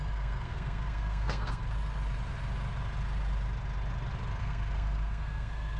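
Tractor engine running steadily, heard from inside the cab, with a faint steady whine above the engine note and a brief click about a second in.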